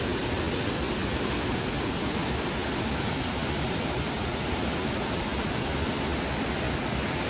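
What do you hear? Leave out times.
Rushing stream water running over rocks in small rapids, a steady, even rush.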